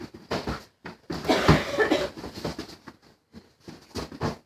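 Taekwondo sparring: scattered thumps and scuffs of feet and padded kicks and punches on foam mats. A louder cluster of hits comes about a second in, mixed with a short vocal sound such as a grunt.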